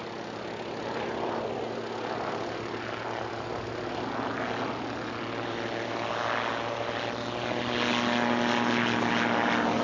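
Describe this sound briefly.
Calidus autogyro's small piston engine and pusher propeller droning through a display flight.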